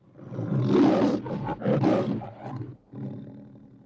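Lion roaring in the Metro-Goldwyn-Mayer studio logo: two roars about a second apart, the second followed by a shorter growl, then fading away near the end.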